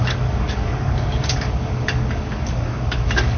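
Light metallic clicks and ticks at irregular intervals as locking pliers work at the rear parking-brake shoe hardware, prying the shoes and spring clips loose, over a steady low hum.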